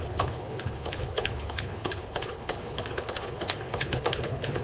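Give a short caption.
Handwheel of a home-built Gingery milling machine being cranked by hand, running the table along its leadscrew: a stream of light, irregular clicks and ticks.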